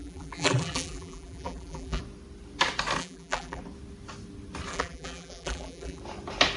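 Scattered clicks and knocks of hand tools and laptop parts being handled, with the loudest knock near the end.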